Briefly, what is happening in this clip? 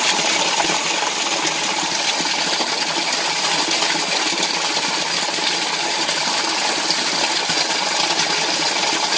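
A steady jet of clean water from a pump-fed hose splashing down into a tank of standing water, refilling a fish tank after a water change.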